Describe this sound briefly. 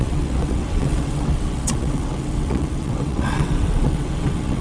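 Inside a Fiat Panda 900ie driving on a rain-soaked road: steady engine and road noise with tyre spray.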